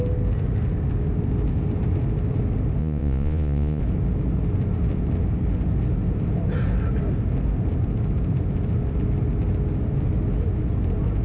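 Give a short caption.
Steady cabin noise of an Airbus A319 in flight, heard from a window seat over the wing: the drone of the engines and rushing air, with a faint steady hum.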